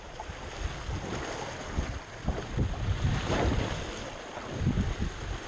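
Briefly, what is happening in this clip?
Wind buffeting the microphone over choppy sea, with waves slapping and splashing against a boat's stern in uneven gusts and surges.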